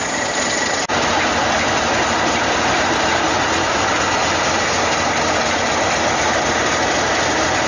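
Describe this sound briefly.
Class 37 diesel locomotive 37608 running light past at low speed, its English Electric V12 engine giving a steady heavy rumble over wheels clacking on the rail joints.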